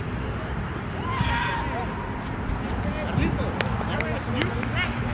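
Distant voices of players and spectators calling across an open soccer field over a steady outdoor background, with higher-pitched shouts now and then. A few faint sharp knocks come between about three and a half and four and a half seconds in.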